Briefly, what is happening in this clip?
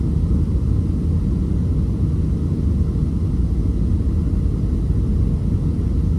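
Steady low rumble inside the cabin of a Boeing 737-500 on landing approach: its CFM56-3 engines and the rushing air, with a faint steady hum above it.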